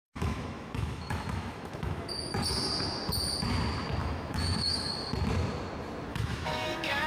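Basketball being dribbled on a hardwood gym floor, the bounces echoing, with sneakers squeaking sharply on the floor a couple of times in the middle.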